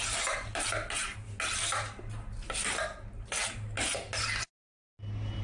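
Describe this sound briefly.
Thick besan (gram-flour) batter being beaten by hand in a stainless steel bowl.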